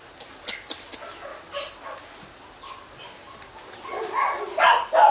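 Village dogs giving a quick run of short barks starting about four seconds in, after a quieter stretch.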